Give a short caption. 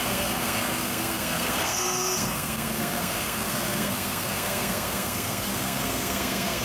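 Hanwha SL20H CNC Swiss-type sliding-headstock lathe running a machining cycle, coolant spraying over the spinning workpiece: a steady mechanical whir and hiss.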